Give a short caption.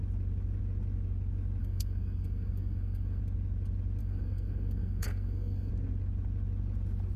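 1997 Land Rover Defender 90's 4.0-litre V8 running steadily at low speed, heard from inside the cab.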